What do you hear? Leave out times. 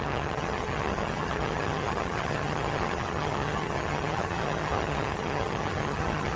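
A 2020 Lexus RX 350's 3.5-litre V6 engine idling steadily, with a low even hum.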